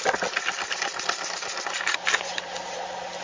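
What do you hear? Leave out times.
Hand screwdriver driving the screws that hold a pickup truck's plastic door trim panel, with a fast, even run of small clicks from the tool and the screws.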